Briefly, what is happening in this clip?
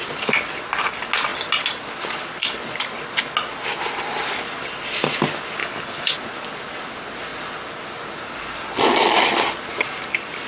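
Close-miked eating of tteokbokki and fried food: wet chewing and mouth smacks, mixed with light clicks of a spoon and chopsticks against the food trays.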